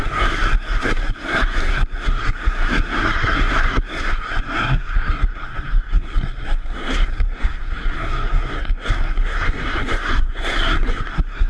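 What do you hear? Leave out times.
KTM 150 SX two-stroke dirt bike engine being ridden hard, revving up and down over and over as the rider works the throttle and gears.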